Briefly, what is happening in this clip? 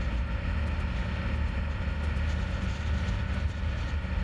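Snowmobile engine running steadily under way, loud and even with a low drone and scattered clicks.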